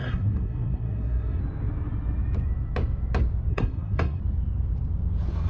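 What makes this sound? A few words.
hammer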